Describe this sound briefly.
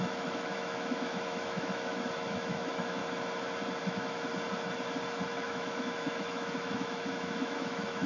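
Steady machine drone: an even hiss with a constant hum tone, unchanging throughout, with small irregular crackles on top.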